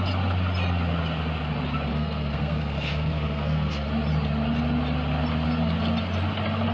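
Heavy diesel engines of earthmoving machines, a bulldozer and dump trucks, running steadily with a deep hum, their pitch slowly rising and falling as the engines change speed.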